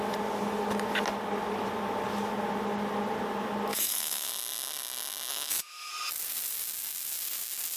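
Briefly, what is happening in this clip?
Electric arc welding on a steel part.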